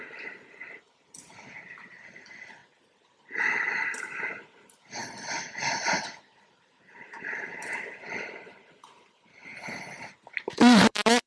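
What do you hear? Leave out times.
A woman breathing slowly and audibly in a yoga posture.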